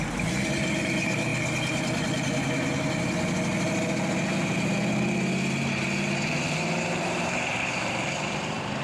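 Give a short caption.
1966 Chevrolet Chevelle Malibu's 327 cubic-inch V8 with a four-barrel carburettor and Flowmaster dual exhaust, idling.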